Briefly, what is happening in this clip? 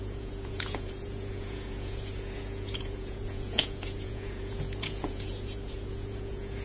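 Hands moving and rubbing together near the microphone, giving a few faint rustles and soft clicks.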